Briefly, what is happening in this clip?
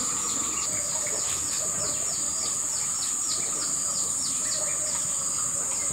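Outdoor insect and bird chorus: a steady high insect drone and a lower steady buzz, with long runs of rapid descending chirps. A few soft knocks and scrapes from a hand trowel working planter soil.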